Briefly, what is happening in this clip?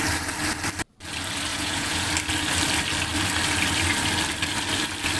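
Flour-coated chicken tails deep-frying in hot oil: a steady sizzling and bubbling, the flour coating keeping the oil from spattering.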